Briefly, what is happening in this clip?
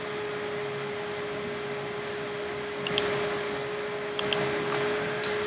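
Computer mouse buttons clicking a handful of times, several in quick pairs, over a faint steady hum.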